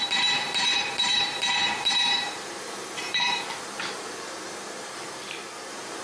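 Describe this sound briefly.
Hand hammer striking the red-hot end of a 3/8 in. steel rod in a heading tool, upsetting it into a countersunk rivet head. The blows ring metallically: a few scattered strikes.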